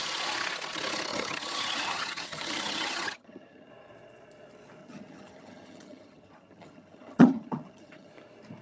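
A turning tool cutting a Leylandii blank spinning on a wood lathe: a steady cutting noise that stops abruptly about three seconds in. Then quieter scraping as bark is prised off the stopped log with a hand tool, with one sharp knock, the loudest sound, about two-thirds of the way through and a lighter one just after.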